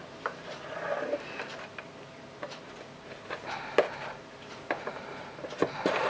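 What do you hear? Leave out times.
Handwork with leather and tools at a workbench: scattered light clicks and taps.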